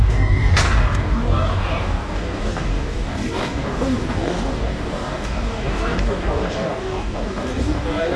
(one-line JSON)
{"title": "Ernst-Reuter-Platz, Monheim am Rhein, Deutschland - Monheim am Rhein - Ernst Reuter Platz - in front of Golden Hans", "date": "2022-07-16 15:04:00", "description": "At the Ernst Reuter Platz in Monheim am Rhein in front of the location \"Goldener Hans\" - the sound of people talking while sitting in front of two turkish restaurants - cars passing by - in the distance child voices\nsoundmap nrw - topographic field recordings and social ambiences", "latitude": "51.09", "longitude": "6.89", "altitude": "43", "timezone": "Europe/Berlin"}